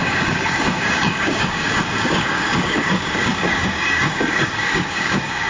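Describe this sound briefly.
LMS Ivatt 2MT tank steam locomotive working under steam.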